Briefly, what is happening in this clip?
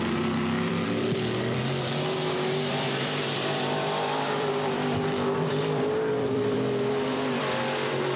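Mud-racing pickup truck engines running hard at high revs on a dirt track. The engine note climbs and drops in steps as the drivers shift and get on and off the throttle.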